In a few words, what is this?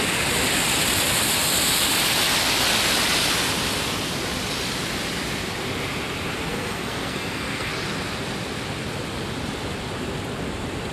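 rushing noise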